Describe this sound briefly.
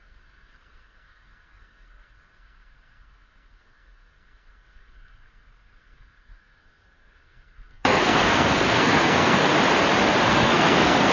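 River rapids rushing loudly and steadily.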